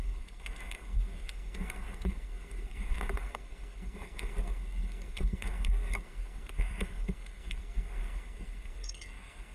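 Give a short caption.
Helmet-mounted camera scraping and knocking against mud and sand, with scattered thuds and a low rumble and no engine running.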